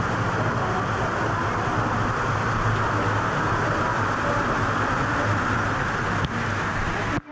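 Hot-spring water pouring and splashing down the rock inside a cave: a dense, steady rush with a low hum beneath it. Near the end it cuts off abruptly to a quieter splashing of water.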